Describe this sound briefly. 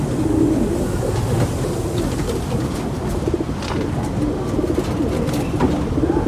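Pigeons cooing, low and wavering.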